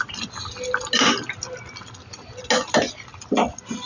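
Metal spoon stirring a wet masala in a pressure cooker: wet stirring sounds with about four sharp knocks of the spoon against the pot, the loudest about a second in.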